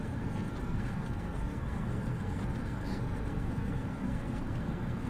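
Steady room tone: an even low hum and hiss with no distinct events.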